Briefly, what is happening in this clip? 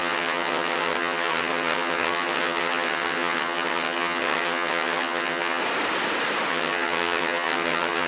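Waterfall.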